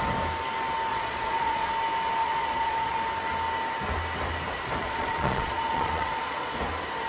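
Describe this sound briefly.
TAB T6 Pro cordless wet-dry vacuum mop running steadily as it is pushed over loose chocolate chips on a hard floor: an even suction hiss with a steady high whine from the motor.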